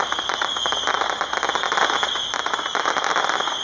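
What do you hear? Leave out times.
Fireworks crackling and popping in a dense, continuous stream of small bangs, over a steady high hiss.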